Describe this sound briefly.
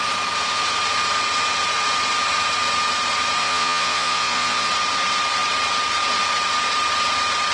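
Metal lathe running steadily at speed, its drive giving a constant high whine, while the spinning aluminium knob is finished by hand.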